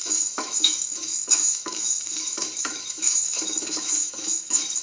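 A spoon stirring and scraping shallots and mustard seeds frying in oil in a stainless steel pan, about three strokes a second, over a light sizzle.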